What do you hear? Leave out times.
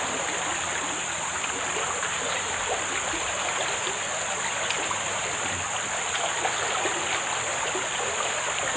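Steady rush of a swollen, muddy river flowing past.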